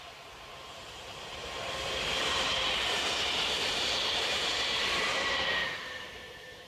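Electric multiple-unit passenger train passing close by. A rush of wheels on rail with a steady whine on top builds up, is loudest from about two and a half to nearly six seconds in, then drops off quickly as the train goes past, leaving the whine fading away.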